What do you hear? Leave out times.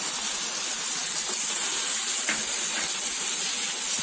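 Onions and ginger garlic paste sizzling steadily in hot oil in a frying pan as tomato puree goes in, with a few light scrapes of a wooden spatula stirring.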